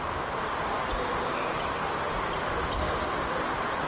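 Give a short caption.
Indoor badminton hall ambience: a steady rushing background noise.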